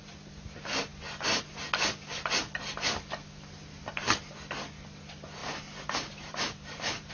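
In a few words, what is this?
hide scraping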